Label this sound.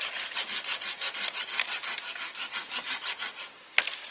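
hand saw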